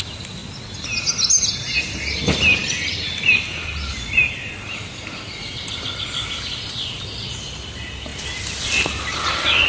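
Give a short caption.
Outdoor ambience of small birds chirping and trilling.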